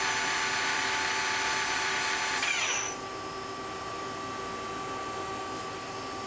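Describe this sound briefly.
Gear-driven spindle of a 1986 Tsugami MA-3H CNC horizontal machining center running at high speed near its 6000 RPM maximum, with a steady high whine.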